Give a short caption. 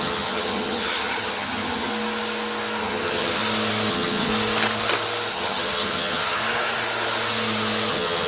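Bissell PowerForce upright bagless vacuum cleaner running steadily over carpet: a motor hum with a high steady whine.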